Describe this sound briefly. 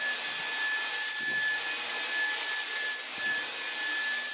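Dyson V11 cordless stick vacuum running with a steady high whine as its motorised brush head is pushed back and forth over a carpet, sucking up baking soda.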